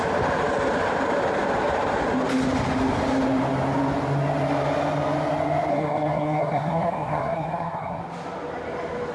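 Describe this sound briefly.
Osaka Metro 80 series linear-motor subway train departing.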